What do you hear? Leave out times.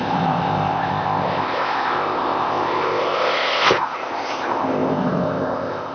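BMW M140i's turbocharged 3.0-litre straight-six accelerating hard, its note rising in pitch through several gear changes.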